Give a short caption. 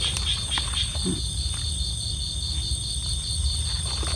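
Insects chirping steadily in a fast, even, high-pitched pulse, with a few faint knocks from coconut husks being moved by hand.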